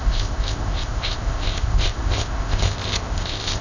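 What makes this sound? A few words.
razor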